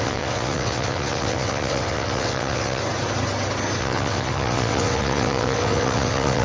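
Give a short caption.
Slitting-rewinding machine running: a steady motor hum with a low drone and a fainter higher tone over an even whir of rollers and moving web.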